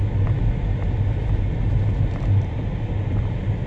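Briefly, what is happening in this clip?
Car driving along an unpaved dirt road, heard from inside the cabin.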